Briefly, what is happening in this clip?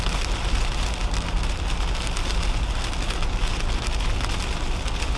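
Rain hitting the windshield and roof of a 2010 Toyota Camry at highway speed, heard inside the cabin as many small ticks over an even hiss. Underneath runs a steady low rumble of tyres and the car on the wet road.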